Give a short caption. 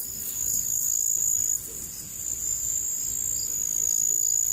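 Crickets singing in a meadow.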